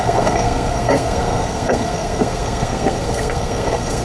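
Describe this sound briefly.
A few light clicks and taps of hands working bolts and parts at a Honda CTX1300's rear bodywork and saddlebag mount.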